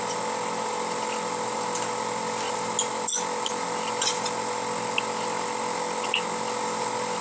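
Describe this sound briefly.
Steady electrical hum with thin constant tones, broken by a few sharp clicks.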